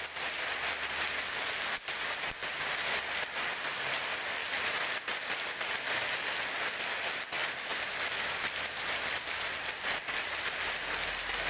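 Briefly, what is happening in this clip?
Heavy rain falling steadily and splashing on wet pavement and puddles, with no thunder.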